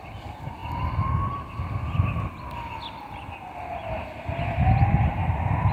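A siren wailing, its pitch rising and falling slowly, one full sweep every four to five seconds, over low, irregular rumbles.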